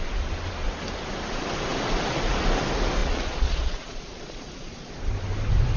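Sea surf washing in on a beach: a steady hiss of breaking waves that swells a little midway, with wind rumbling on the microphone.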